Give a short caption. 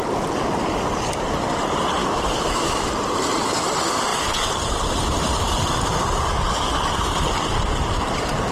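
Sea waves washing and surging against a rock shelf, with wind buffeting the microphone.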